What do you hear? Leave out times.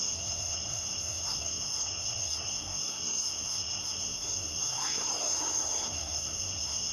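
Crickets chirping in a steady, dense night chorus, high-pitched and unbroken.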